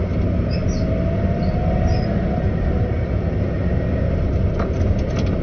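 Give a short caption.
Caterpillar 623K elevating scraper running at a loud, steady engine drone, heard up close from on the machine, with occasional clicks and rattles.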